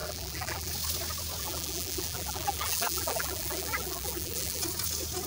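Seekh kebabs sizzling faintly in a thin layer of ghee on a flat iron tawa, a steady run of small irregular crackles and spits over a soft hiss.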